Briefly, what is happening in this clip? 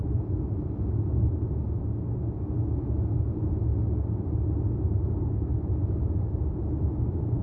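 Steady road and engine noise of a car cruising at highway speed, heard from inside the cabin as a low rumble.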